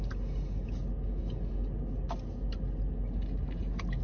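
Steady low rumble of a car idling, heard from inside the cabin. A few soft clicks from eating sit on top of it, with a bite of food near the end.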